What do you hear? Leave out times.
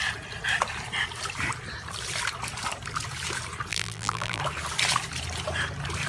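Water splashing and sloshing in a plastic tub as a small dog sitting in it moves about, slopping water over the rim onto concrete, in irregular splashes.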